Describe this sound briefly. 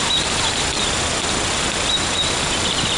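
Small birds singing in quick high chirps and twitters over a thin steady high tone.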